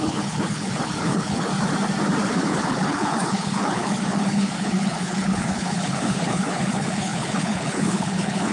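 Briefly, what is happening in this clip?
Highway traffic: heavy lorries driving past, a steady engine drone with road noise.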